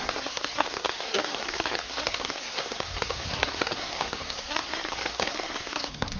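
Heavy rain falling steadily, with many separate drops striking close by. A low rumble joins underneath about halfway through.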